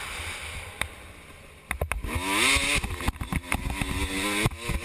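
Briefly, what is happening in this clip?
Motocross bike engine revving up and down as the rider works through the gears, buried under constant rattling and knocking from a loosely attached helmet camera.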